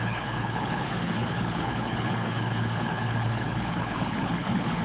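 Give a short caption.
Diesel multiple-unit trains, CrossCountry Voyagers, running slowly through the station with a steady low diesel engine drone and rail noise.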